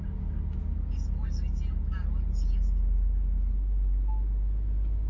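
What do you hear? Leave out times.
Scania S500 truck's diesel engine running on the move, heard from inside the cab as a steady low drone.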